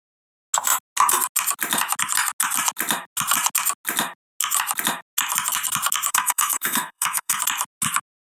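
Typing on a computer keyboard: a fast run of key clicks starting about half a second in, broken by a few short pauses, with the spacebar registering again among the keystrokes.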